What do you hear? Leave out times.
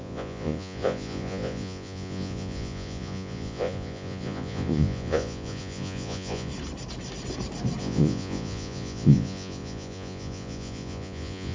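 Felt-tip marker rubbing back and forth on paper as an area of a drawing is coloured in, faint, with a few light taps.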